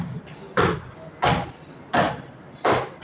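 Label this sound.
exercise slaps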